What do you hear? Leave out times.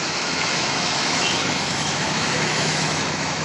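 Busy road traffic.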